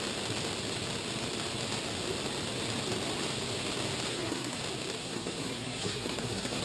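Ground fountain firework burning, its shower of sparks giving a steady, even hiss.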